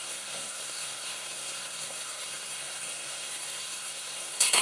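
Coconut masala paste sizzling steadily in a metal kadai as it fries. A short clatter of the metal spatula against the pan near the end.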